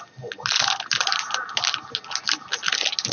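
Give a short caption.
Foil trading-card pack wrapper crinkling as it is handled, full of quick small clicks and crackles.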